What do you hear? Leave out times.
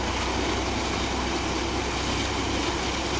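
Heavy stream of water gushing from a tubewell outlet pipe into a concrete tank, over the steady hum of the tractor engine driving the pump.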